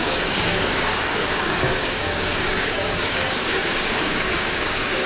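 Garlic sprouts and fried tofu puffs sizzling in a hot wok as they are stir-fried, a steady hiss, with a light knock of the spatula about two seconds in.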